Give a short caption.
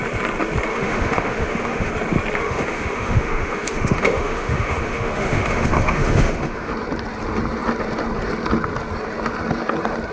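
Cannondale Moterra 2 electric mountain bike riding over a dirt forest trail: steady wind noise on the action camera's microphone and tyre rumble, with occasional knocks and rattles from the bike.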